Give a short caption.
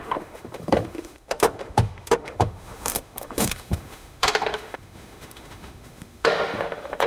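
Irregular metallic clinks and small rattles as the rear strut's upper mounting nuts are worked off by hand with a ratchet and 14 mm deep socket.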